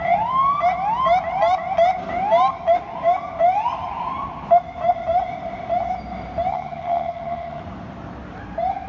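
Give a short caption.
Emergency vehicle sirens yelping.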